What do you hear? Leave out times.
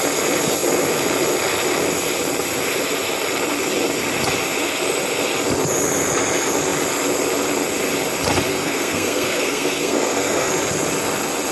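Small handheld gas blowtorch burning with a steady hiss as its flame melts solder onto lead sheet.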